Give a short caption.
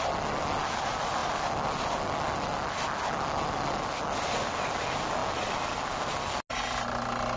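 Bench belt sander running while a deer-antler tip overlay on a bow limb is ground against the belt, a steady grinding hiss. After a sudden brief dropout the motor runs on with a steady hum.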